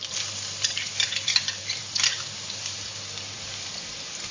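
Chopped garlic sizzling in hot cooking oil in a wok alongside frying ginger slices, the hiss picking up as the garlic goes in. A few sharp clicks come in the first couple of seconds, and the sizzle then settles to a steady hiss.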